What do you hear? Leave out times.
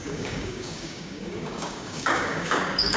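A table tennis ball being hit back and forth in a doubles rally: short, sharp clicks of the plastic ball on the bats and table, one after another.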